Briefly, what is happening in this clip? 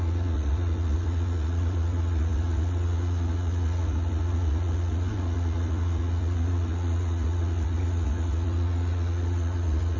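Pen-style tattoo machine running steadily with a low, even hum, with a few faint ticks.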